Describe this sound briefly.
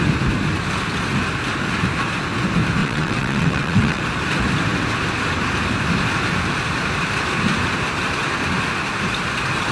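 Thunder rumbling over steady rain.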